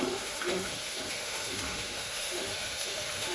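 A steady hiss of cooking on a gas stove, from the brass pot being stirred on the flame.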